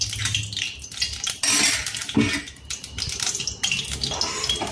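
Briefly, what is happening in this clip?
Oil heating in a kadai, crackling and spitting in many irregular sharp clicks.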